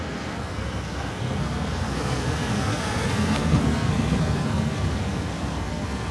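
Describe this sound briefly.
A car driving through floodwater, its tyres throwing up a heavy splash and spray.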